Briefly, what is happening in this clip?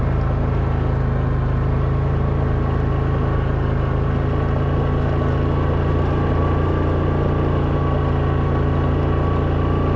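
Quad bike engine running steadily at low revs under load as it climbs a steep, loose scree track, with a thin steady whine above the engine note.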